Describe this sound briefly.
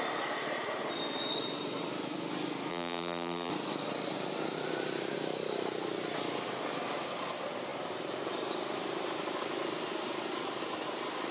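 Steady outdoor road-traffic noise, vehicles passing.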